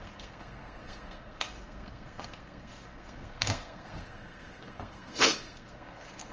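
Baseball trading cards being handled and flipped through by hand: four short, sharp rustles about two seconds apart, the loudest near the end.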